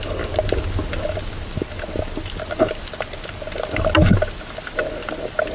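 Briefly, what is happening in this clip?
Underwater sound heard through a camera's housing on a diver's speargun: scattered crackling and clicks over a steady faint high whine, with now and then a soft rush of water.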